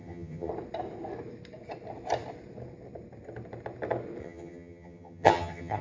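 Light plastic clicks and rustles as a 1/6 scale action figure is handled and set onto its plastic display stand, with a sharper knock about five seconds in and a smaller one just after.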